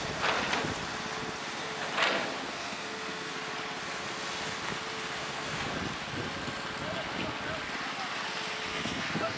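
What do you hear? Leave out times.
Construction-site noise during a wet concrete pour.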